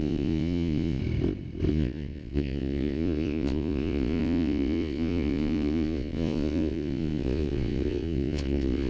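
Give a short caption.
Adventure motorcycle engine running under way, its pitch climbing and dropping back again and again as the throttle is worked.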